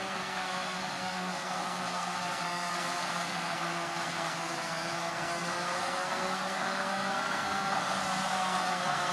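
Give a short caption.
Claas Jaguar 940 forage harvester chopping maize and blowing it into a trailer, with a New Holland T7 tractor running alongside.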